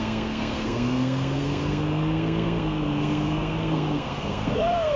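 Sea-Doo GTX 230 personal watercraft running hard over ocean swells, its engine note steady over rushing water and wind. The note lifts about half a second in, then about four and a half seconds in it shoots up sharply and falls straight back down, as when the jet pump briefly leaves the water coming off a swell.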